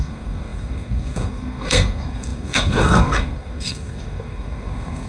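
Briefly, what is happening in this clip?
Knife and fork cutting a fried pork cutlet on a ceramic plate: a few sharp clicks of the cutlery against the plate.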